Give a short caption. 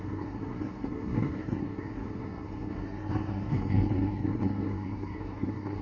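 Dieci 70.10 telehandler's diesel engine running steadily while the boom is raised, with uneven swells in loudness.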